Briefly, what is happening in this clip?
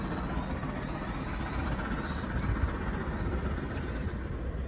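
Low rumble with birds chirping.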